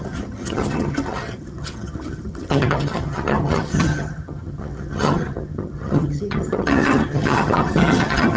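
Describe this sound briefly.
Irregular knocks, clicks and scraping of parts and tools being handled during work on a car's heater box installation.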